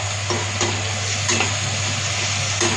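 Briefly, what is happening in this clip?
Vegetables sizzling in oil in a metal kadhai as a steel ladle stirs them.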